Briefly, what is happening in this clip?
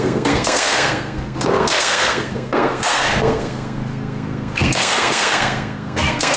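Construction tool sounds: a drill driving screws into corrugated metal sheeting and a nail gun firing into wooden trim, in many short stop-start bursts and knocks.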